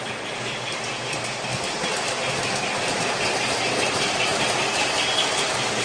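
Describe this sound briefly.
O-scale three-rail model trains running on the layout's track, a steady whir and rumble of motors and wheels that grows louder and fades as trains pass close several times.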